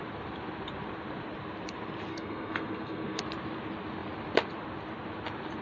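Fingers mixing rice and greens on a banana leaf: a few small soft clicks over a steady background hiss, with one sharp click about four and a half seconds in.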